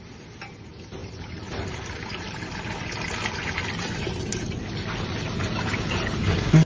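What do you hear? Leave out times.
Liquid poured from a stainless steel pan into a steel saucepan, splashing and filling, with a wire whisk stirring it through.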